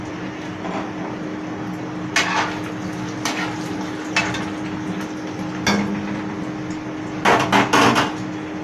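Metal slotted ladle clinking and scraping against a metal kadhai a few times while turning koftas frying in oil, then a quick run of louder clatters near the end as the ladle is laid on the stove top.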